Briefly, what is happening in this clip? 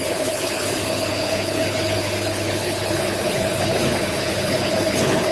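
Steady hum of workshop machinery, with a few short sharp knocks now and then.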